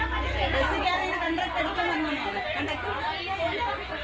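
People talking inside a bus cabin, the voices running on without a break, over a low rumble that is strongest in the first second.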